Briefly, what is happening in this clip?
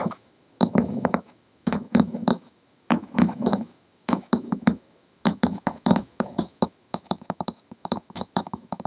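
Long acrylic fingernails tapping on a glossy printed cover, close to the microphones, in quick clusters of taps.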